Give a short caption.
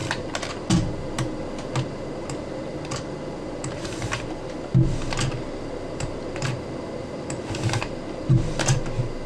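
Clicking and tapping on a computer mouse and keyboard.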